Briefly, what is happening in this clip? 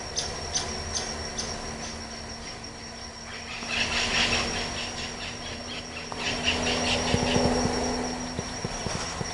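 Tropical forest birds calling at dawn.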